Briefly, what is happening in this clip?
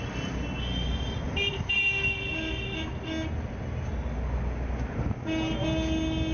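Road noise inside a Volvo 8400 city bus in traffic.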